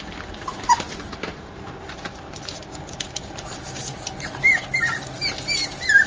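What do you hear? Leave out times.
Five-week-old Airedale Terrier puppies playing and wrestling, giving short high-pitched whimpers and squeals in scattered bunches.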